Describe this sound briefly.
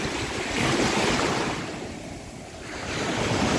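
Small sea waves breaking and washing up onto a sandy beach.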